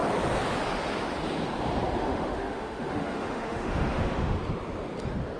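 Small surf breaking and washing up the sand at the water's edge, with wind buffeting the microphone. A short sharp click comes near the end.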